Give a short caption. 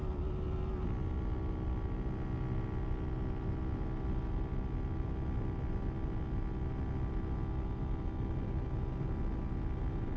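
Single-cylinder 240cc OHC-converted engine of a Honda Titan 2000 motorcycle pulling hard at a steady high cruising speed.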